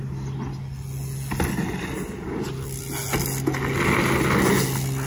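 Mountain bike tyres rolling over a packed-dirt pump track as the rider comes down a roller toward the microphone, building about one and a half seconds in and loudest near the end. A steady low hum runs underneath.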